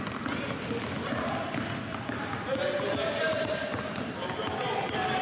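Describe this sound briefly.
Many basketballs being dribbled at once on a hardwood gym floor, a dense patter of bounces, with overlapping indistinct voices of girls and coaches underneath.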